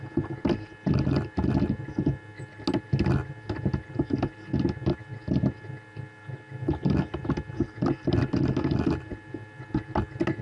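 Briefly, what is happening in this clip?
Typing on a computer keyboard: irregular runs of key clicks broken by short pauses, over a steady faint electrical hum.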